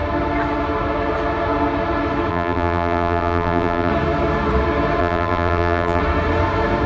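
Column of motorcycles approaching along the road: a steady drone of many engines with sustained tones over a low rumble, growing gradually louder.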